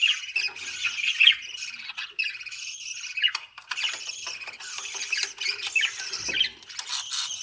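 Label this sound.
budgie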